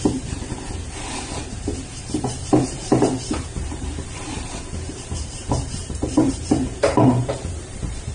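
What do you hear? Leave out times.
Wooden rolling pin rolling out paratha dough on a board: faint rubbing with irregular soft knocks as the pin is pushed and lifted.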